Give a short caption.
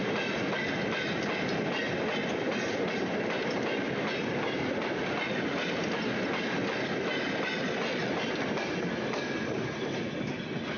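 A heritage freight train of four-wheeled goods vans rolling past close by, a steady loud rumble and clatter of wheels on the rails.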